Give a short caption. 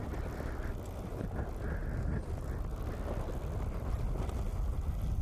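Dirt bike engine running steadily as the bike rides along a dirt single-track trail.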